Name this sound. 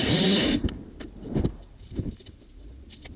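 chainsaw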